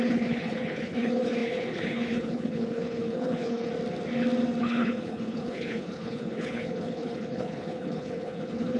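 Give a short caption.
A tugboat's diesel engine running steadily under load while pushing a barge, a constant hum with water rushing along the hull.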